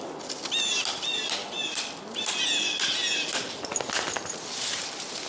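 Chopping at a dead branch: about seven sharp wooden knocks roughly two a second, stopping about four seconds in. Small birds chirp between the strokes.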